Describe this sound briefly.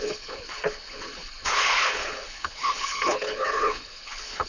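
Irregular light knocks and clicks of wooden objects, with stretches of rubbing or scraping.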